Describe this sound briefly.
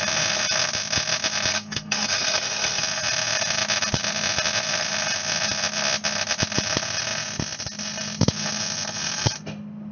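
Wire-feed welder arc crackling steadily as a bead is run on thin sheet-steel floor panel.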